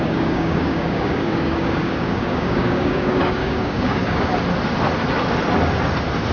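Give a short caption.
German Class 52 steam locomotive standing with steam up, giving a steady rushing hiss.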